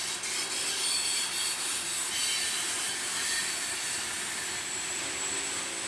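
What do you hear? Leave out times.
Freight train of covered hopper cars rolling past on steel wheels.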